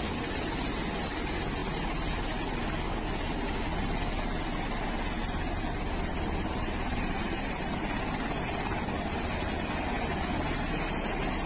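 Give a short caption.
Presidential helicopters on the ground, their turbine engines running with a loud, steady noise and a low hum.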